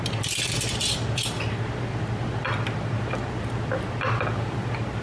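Metal kitchen tongs and a spoon clicking and tapping against a plate and bowl while serving shredded chicken and Greek yogurt onto tortillas, with a short scraping, rustling stretch about half a second in and a few sharp clicks later on. A steady low hum runs underneath.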